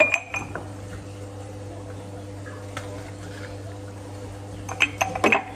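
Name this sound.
dishes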